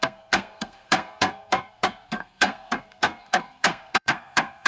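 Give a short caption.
Steel cleaver chopping dried shrimp on a thick wooden chopping board.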